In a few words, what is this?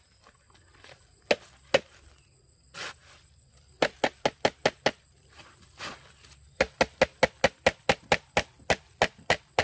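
chopping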